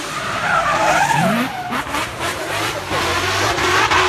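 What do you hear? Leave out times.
Race car engine revving hard, its pitch rising and falling through gear changes.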